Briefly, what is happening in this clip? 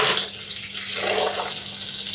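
Water poured into a blender jar packed with fruit chunks: a splashy start.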